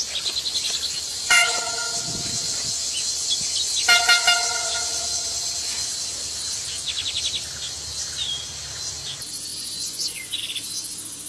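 Steady high drone of insects, with a train horn giving two short toots, about one and a half seconds in and again around four seconds in, over a low rumble of the train. The sound changes abruptly about nine and a half seconds in.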